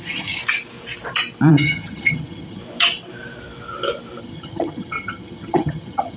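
Ice clinking against a glass mug of water as it is picked up and drunk from, with a short vocal sound about two seconds in, then soft gulps.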